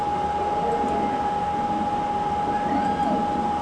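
Steady background hum with a constant high-pitched whine, unchanging throughout, with no other sound events.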